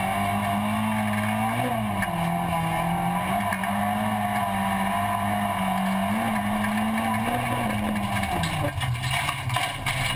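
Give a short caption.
A rallycross race car's engine heard from inside the caged cockpit, running hard. Its pitch climbs and drops again and again as the car accelerates and slows around the circuit.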